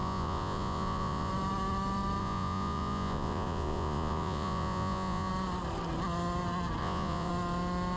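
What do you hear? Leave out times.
Honda CR125 two-stroke single-cylinder shifter kart engine running hard at racing speed, heard onboard. Its pitch climbs through each gear and drops sharply at the upshifts.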